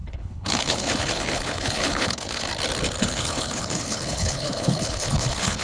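Motor-driven boat-trailer winch winding in its strap to haul an aluminium boat up onto the trailer: a steady mechanical whirr with fast clicking that starts suddenly about half a second in.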